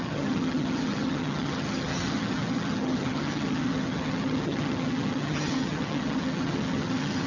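Steady mechanical drone of commercial kitchen machinery, with a couple of brief soft knocks over it.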